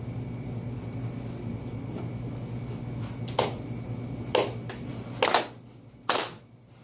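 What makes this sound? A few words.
clapping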